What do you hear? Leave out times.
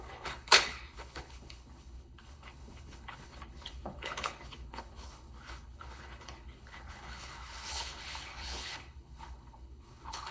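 A small cardboard box being handled and opened: rustling and scraping as its inner tray is slid out of the sleeve.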